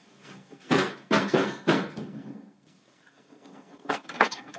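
A metal bar clamp's screw handle being turned to tighten a wooden leg-vise jaw against the bench. A cluster of short scraping and knocking sounds comes about a second or two in, with a few lighter clicks near the end.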